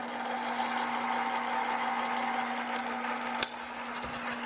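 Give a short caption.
A single sharp tap of a hammer on a center punch.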